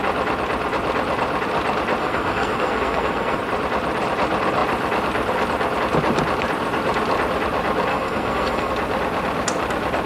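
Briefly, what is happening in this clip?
A motor launch's engine running steadily at sea.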